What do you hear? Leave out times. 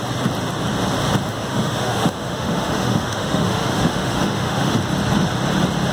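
Heavy rain falling together with fast floodwater rushing in a torrent, a steady, unbroken noise.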